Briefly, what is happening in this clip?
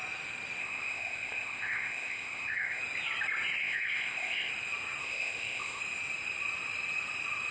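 Steady high-pitched insect trill, cricket-like, with several runs of short, quickly repeated bird chirps over it.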